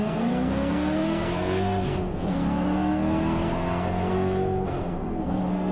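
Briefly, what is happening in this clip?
2013 Ford Mustang GT's 5.0-litre V8 heard from inside the cabin under hard acceleration.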